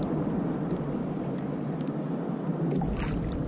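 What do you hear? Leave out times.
Wind buffeting the microphone over choppy sea water, with a few short knocks.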